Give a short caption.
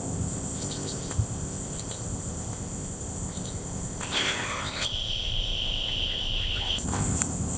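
Insects chirring in a steady, high-pitched drone.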